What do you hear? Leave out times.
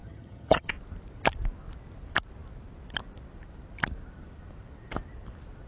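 Small waves lapping against a camera's waterproof housing at the water surface.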